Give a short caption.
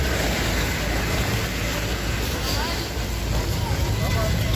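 Outdoor ambience of a seaside promenade: faint, indistinct voices of people nearby over a steady background.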